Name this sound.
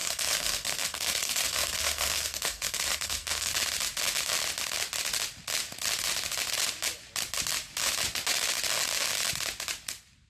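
firework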